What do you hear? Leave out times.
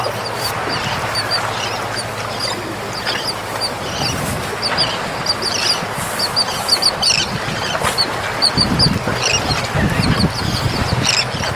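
Birds calling: short high calls repeating.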